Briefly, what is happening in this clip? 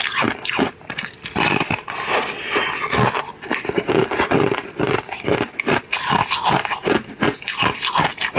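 Close-up eating sounds: crunchy bites and chewing of a thin, brittle, glassy crisp sheet.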